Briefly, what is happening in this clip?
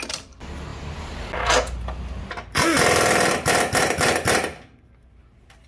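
Pneumatic impact wrench rattling in bursts.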